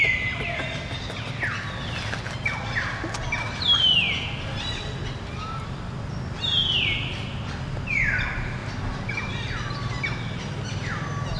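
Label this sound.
animal call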